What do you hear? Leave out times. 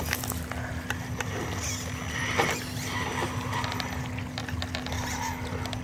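RC rock crawler driving through shallow river water and up the bank, with a steady hum over flowing water.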